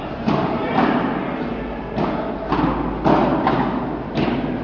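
Padel rally: the ball knocked back and forth by rackets and bouncing on court and glass, about seven sharp knocks over a few seconds, ringing in a large hall.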